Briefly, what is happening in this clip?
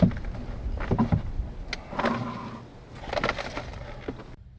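Scattered light knocks, clicks and scrapes of hands handling parts under a cabin floor, over a low background rumble.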